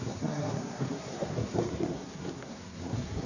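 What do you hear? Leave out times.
Thunder rolling.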